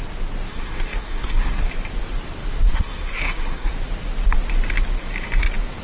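Mountain bike being handled over stacked logs: a few sharp knocks and rattles, the loudest about three and four and a half seconds in, over a steady low rumble on the helmet-camera microphone.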